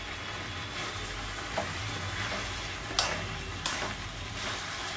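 Chopped vegetables sizzling as they sauté in a metal kadhai over a gas flame, while a spoon stirs and scrapes through them. A few sharp clicks come from the spoon striking the pan.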